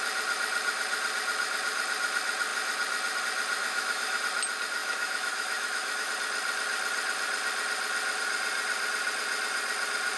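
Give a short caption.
Bench-top oil friction tester running under a weighted lever: its electric motor spins the test ring against a steel sample lubricated with 0W-30 engine oil, giving a loud, steady squeal that holds one pitch, over the hum of the motor.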